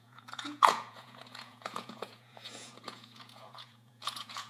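Plastic tub and its lid being handled, with bobby pins and hair pins shifting inside: a string of light clicks and rattles, the loudest about half a second in.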